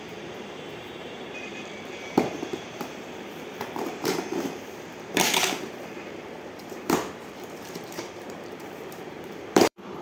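Cardboard packaging being handled and worked open: a few sharp taps and knocks on the box, with a longer scraping rustle about five and a half seconds in, over a steady faint room hum. A louder knock near the end, then the sound cuts off abruptly.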